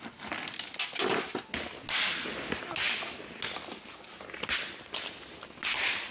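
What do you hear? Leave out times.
Hammers striking rock, irregular sharp cracks of stone being broken by hand.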